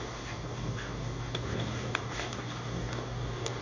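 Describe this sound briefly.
A corgi panting softly while chewing and mouthing a small ball.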